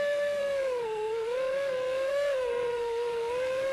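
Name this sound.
drone motors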